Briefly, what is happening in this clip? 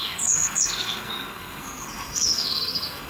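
Small birds singing and calling outdoors.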